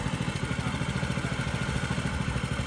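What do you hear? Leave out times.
Small engine-driven water pump running steadily at an even speed, draining the pond.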